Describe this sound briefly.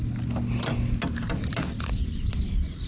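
Several light clicks and taps from hands handling fishing line and a soft-plastic jig, over a low steady hum.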